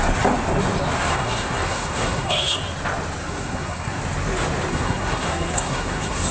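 Vehicle engines running with a steady low hum as cars and a pickup truck move over a ferry's steel loading ramp, with a short sharp burst of noise about two and a half seconds in.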